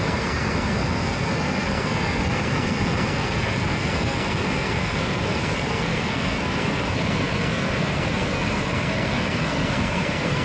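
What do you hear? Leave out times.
Large waterfall in full flow, heavy white water pouring over a wide rock ledge: a steady, continuous rush of water noise.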